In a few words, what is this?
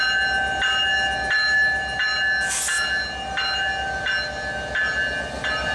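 train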